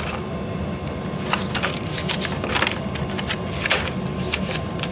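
Items being handled and shuffled in a metal tool chest drawer: scattered light clicks and rustles. A steady low hum runs underneath.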